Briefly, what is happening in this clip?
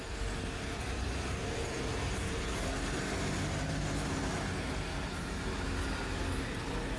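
City street traffic.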